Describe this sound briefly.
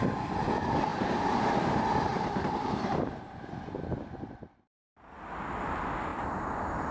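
Electric multiple-unit trains passing close by on the rails: a loud rumble of wheels with a steady motor whine.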